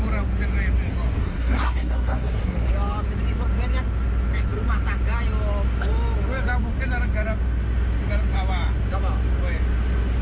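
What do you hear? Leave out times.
Steady low road and engine rumble inside an Isuzu Panther's cabin as it drives at speed, with men talking over it.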